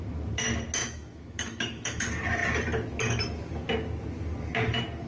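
Kitchen utensils and dishes clinking and knocking as they are handled: a series of separate, irregularly spaced sharp clinks, each with a brief high ring.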